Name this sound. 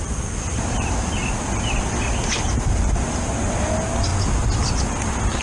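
fish splash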